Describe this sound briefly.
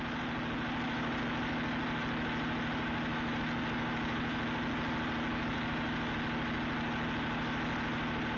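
Scania 113's 11-litre six-cylinder turbo diesel running loud and steady at constant revs, heard close up from beside its exhaust manifolds.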